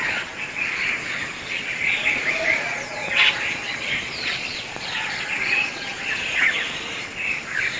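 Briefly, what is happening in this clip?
Chorus of many birds calling and chirping at once: a dense, continuous overlap of short, quick chirps and whistles, with a few lower calls now and then.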